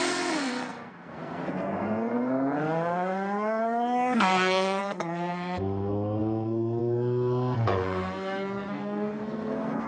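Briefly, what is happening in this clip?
Performance cars accelerating away one after another, each engine rising in pitch through a gear and dropping at the shift.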